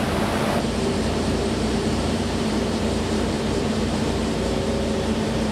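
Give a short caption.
Steady mechanical hum and rushing noise of railway station ambience.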